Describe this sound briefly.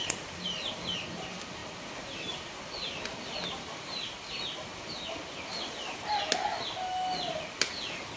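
Small birds chirping over and over in short, high, falling notes.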